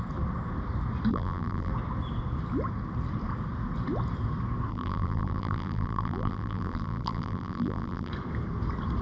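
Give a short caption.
Water gurgling and sloshing around a kayak's hull over a steady low rumble.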